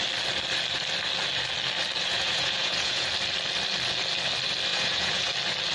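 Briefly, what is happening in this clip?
Chicken liver frying in hot oil: a steady sizzle of bubbling oil, with a spatula moving through the pieces now and then.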